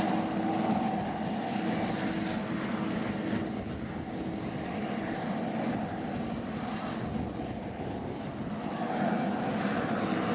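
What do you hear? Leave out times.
Aérospatiale Puma HC.1 helicopter running on the ground with its rotors turning: the steady high whine of its twin Turmo turboshaft engines over the hum of the rotor system.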